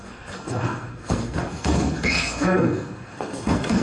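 Boxing-glove punches landing in a gym hall: a sharp hit about two seconds in and another just before the end, with a voice between them.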